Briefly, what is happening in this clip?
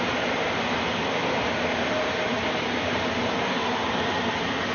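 Ride-on floor scrubber running steadily as it drives across a marble floor. It gives a constant motor hum.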